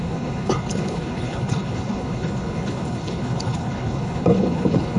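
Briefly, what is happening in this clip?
Water poured from a glass jug into a plastic mixing bowl of crushed spices.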